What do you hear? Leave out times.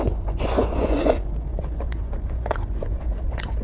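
Close-miked ASMR eating: a person biting and chewing with moist mouth sounds and repeated crisp crunches.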